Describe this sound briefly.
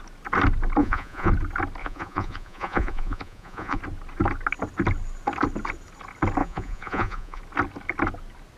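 Choppy water slapping and splashing against a plastic sit-on-top kayak hull.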